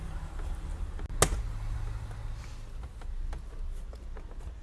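Plastic clicks and one sharp knock about one and a half seconds in, from hands working the cabin air filter housing under the dashboard, over a steady low hum.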